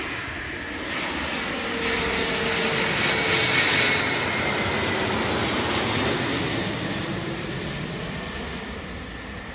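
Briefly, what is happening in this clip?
Two jet airliners on final approach pass low overhead one after the other.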